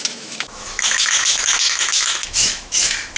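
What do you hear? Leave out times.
Aerosol spray-paint can being shaken.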